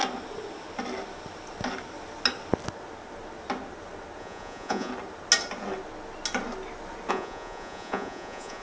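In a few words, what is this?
noodles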